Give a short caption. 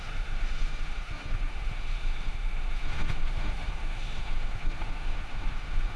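Steady wind rumble on the microphone of a camera riding on a moving bicycle, with city road traffic beneath it.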